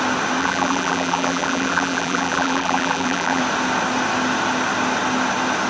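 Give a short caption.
Industrial factory machine running steadily: a continuous mechanical rush with several steady whining tones over it and a low hum that pulses quickly and evenly.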